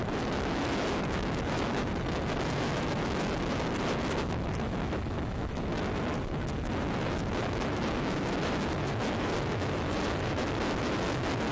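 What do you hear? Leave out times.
Loud, steady wind roar over the camera microphone of a moving motorcycle, with the bike's engine running underneath.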